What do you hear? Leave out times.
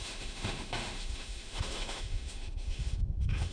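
Dry banana leaves rustling and crackling as they are pulled and torn from the plant.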